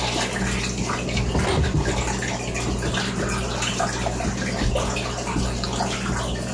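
Tea poured in a thin stream from a glass pitcher into a small porcelain tasting cup, over a steady low hum. About one and a half seconds in there is one short, louder knock, like the cup or pitcher touching the tray, then a few small ticks.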